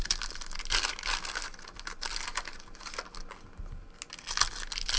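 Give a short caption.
Foil trading-card pack wrappers being torn open and crinkled by hand, in several irregular bursts with short quiet gaps between.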